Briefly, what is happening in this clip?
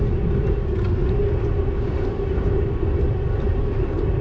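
E-bike motor whining at a steady pitch under way.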